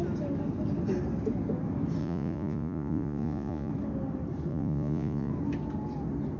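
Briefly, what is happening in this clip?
Cableway gondola in motion: a steady low rumble and hum.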